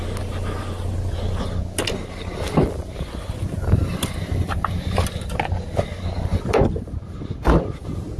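Sharp knocks and clatters as a person walks around a parked car on gravel, the loudest about two and a half, six and a half and seven and a half seconds in, over a low, steady rumble.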